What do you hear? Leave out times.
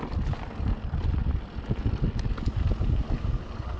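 Mountain bike rolling down a rough dirt trail: tyre rumble with rattling clicks and knocks from the bike, and wind on the microphone.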